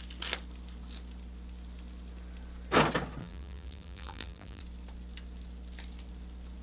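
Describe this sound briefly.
Cooked lobster tail shell cracking and crunching as it is pulled apart by hand.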